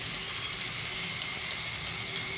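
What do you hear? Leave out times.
Model diesel locomotives (a Fleischmann V100 and a Roco V90) running on the layout.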